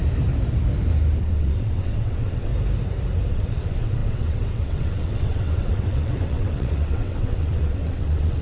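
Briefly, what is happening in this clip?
Cars of a passing intermodal freight train, double-stack container well cars and trailer flatcars, rolling by with a steady low rumble.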